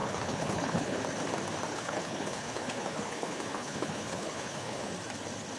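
A large crowd applauding steadily: many hands clapping at once in a dense, sustained wash.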